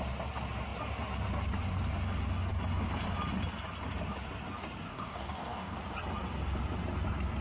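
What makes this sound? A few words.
heavy machinery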